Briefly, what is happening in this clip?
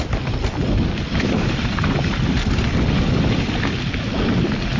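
Mountain bike riding down a rocky singletrack: wind rumbling on the microphone.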